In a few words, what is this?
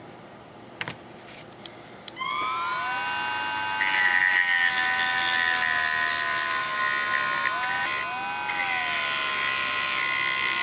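rotary tool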